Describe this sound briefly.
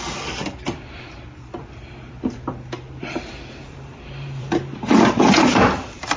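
Small objects being handled and set down on a hard surface: about fifteen separate knocks and clatters at irregular intervals, as of things being put away on a vanity or in a drawer.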